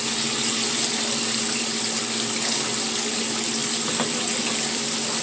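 Breaded catfish nuggets deep-frying in a skillet of hot oil: a steady sizzle, with a faint steady hum underneath and a light click about three and a half seconds in.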